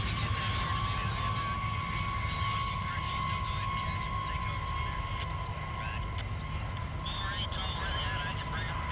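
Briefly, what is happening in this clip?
Jet aircraft engines running.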